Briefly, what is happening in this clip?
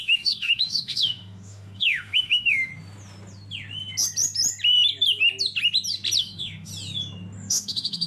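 Oriental magpie-robin (kacer) singing.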